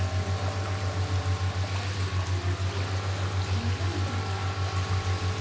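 Water churning in a swirling foot bath driven by circulation jets, over a low pump hum that pulses about five times a second.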